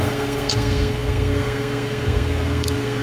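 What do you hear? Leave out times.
A few light clicks and taps of a finger on a smartphone screen and handling of the phone, over a steady low electrical hum in a car cabin with the engine off.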